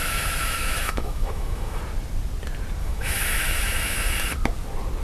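Two draws on a box-mod e-cigarette, each a steady high hiss of air pulled through the atomizer. The first ends about a second in; the second runs from about three to four and a half seconds in. Each ends with a short click.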